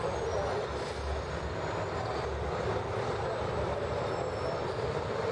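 Steady city street traffic noise: a continuous hum of vehicle engines and tyres with no distinct event.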